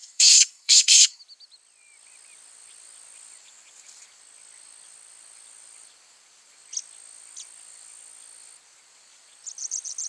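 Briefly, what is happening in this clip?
Black francolin calling.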